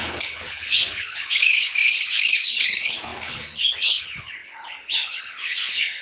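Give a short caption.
A room of caged cockatiels and peach-faced lovebirds chirping and calling constantly, with repeated bursts of wings flapping.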